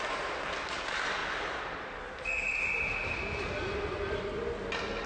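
Ice hockey rink game sounds: sharp knocks of sticks and puck against a background of voices, with a referee's whistle blown once, about two seconds in, as a single steady shrill note.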